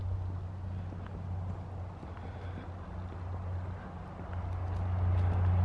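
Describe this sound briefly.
Footsteps walking on an asphalt road.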